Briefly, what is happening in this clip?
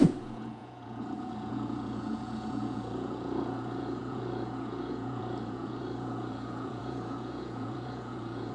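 Rikon 8-inch wet sharpener's motor running with a steady hum while a kitchen knife edge is honed against its leather strop wheel.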